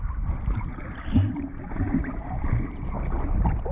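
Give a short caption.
Sea water washing around a camera held at the surface as it dips in and out of the water, with a low rumble and small knocks.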